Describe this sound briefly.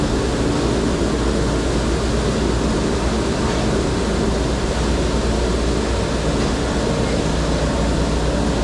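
Dish-room noise in a commercial kitchen: a steady, loud rushing roar with a constant low hum, like dish machinery and running water.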